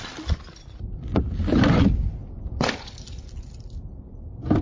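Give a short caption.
Glass bottles shattering one after another.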